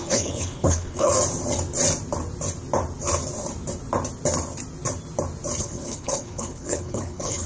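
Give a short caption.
Perforated metal spoon scraping and tapping against a hammered aluminium kadai as dry rice flour is stirred and roasted on low heat.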